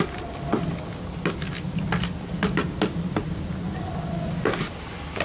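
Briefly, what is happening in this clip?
Dry kibble clattering into red plastic bowls in irregular sharp clicks as it is tipped and scooped out of a green plastic bowl. Husky puppies whine briefly a few times.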